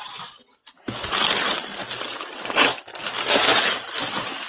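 Clear plastic wrapping crinkling as it is handled, in several rustling bursts with a sharp crackle near three seconds in.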